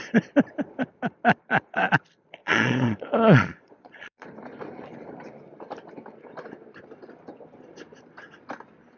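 A man laughing in quick short bursts, then a drawn-out vocal exclamation lasting about a second. After that, quieter steady rumbling trail noise from fat tyres rolling over dirt, with scattered crunches and clicks.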